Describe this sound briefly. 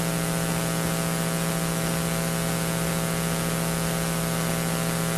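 Steady electrical mains hum with a hiss beneath it.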